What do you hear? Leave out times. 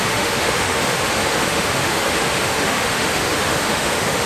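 Steady rush of water from Thi Lo Su, a tall multi-tiered limestone waterfall, an even noise that does not change.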